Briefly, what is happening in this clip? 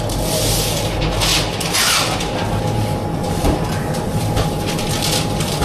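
Supermarket shop floor: a steady hum with a few sharp knocks and rustles from handling at the counter.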